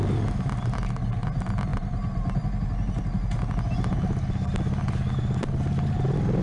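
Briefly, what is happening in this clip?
A 2007 Yamaha Vixion's 150 cc single-cylinder engine running while the bike is ridden slowly at low revs. Its pitch rises and falls a few times with the throttle.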